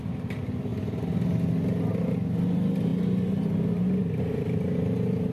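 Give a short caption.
Vehicle engine running at a steady speed while moving through city traffic, its drone holding a near-constant pitch with a couple of small shifts.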